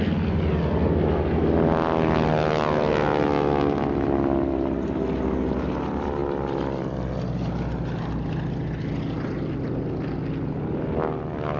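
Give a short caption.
Radial piston engines of T-6 Texan and BT-13 Valiant warbirds making several low passes, the propeller drone swelling and falling away as each aircraft goes by. A few short sharp cracks sound over the engine noise.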